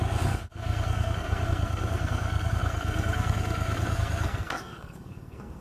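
Royal Enfield Interceptor 650's parallel-twin engine running steadily at low revs, then switched off with a click near the end.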